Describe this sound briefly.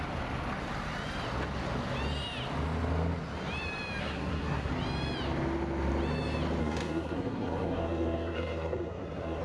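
Diesel engines of heavy trucks rumbling as they pull away one after another.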